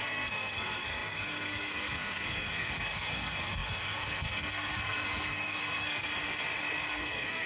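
DeWalt 240-volt corded track saw running under load as it is pushed along its guide rail through a sheet of MDF, a steady whine.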